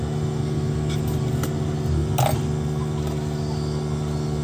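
Steady low electrical hum from workbench equipment, with a single sharp click about two and a half seconds in as steel tweezers set down the reballed BGA chip.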